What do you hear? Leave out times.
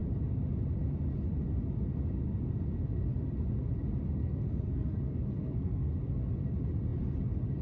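Airbus A350's Rolls-Royce Trent XWB engines at takeoff thrust, heard inside the cabin: a steady, heavy rumble with a faint high whine over it.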